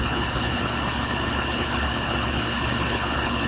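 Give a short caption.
2001 York central air conditioner's outdoor condensing unit running, its top fan spinning: a steady low hum with a few faint steady tones above it, unchanging throughout.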